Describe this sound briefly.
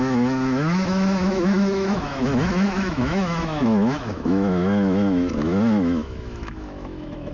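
Dirt bike engine revving hard.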